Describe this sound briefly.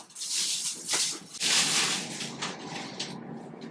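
Food being taken out of a refrigerator: plastic bags rustling and items knocking, with a couple of sharp knocks from the fridge door being shut.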